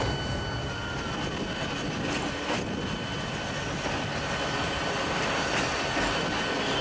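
Narrow-gauge electric train of the Genova–Casella railway running along the track: a steady rumble with a high steady whine over it and a few clacks over rail joints.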